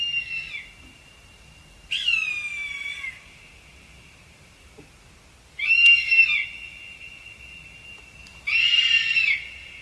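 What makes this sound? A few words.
hawk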